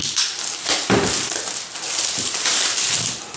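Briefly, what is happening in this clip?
Clear plastic shrink-wrap being peeled off a paperback comic book and crumpled in the hand, crinkling in short irregular crackles.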